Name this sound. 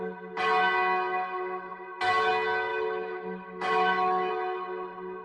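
church bell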